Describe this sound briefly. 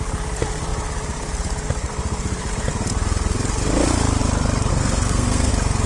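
Trials motorcycle engine running at low revs while riding a rough dirt trail, with heavy low rumble.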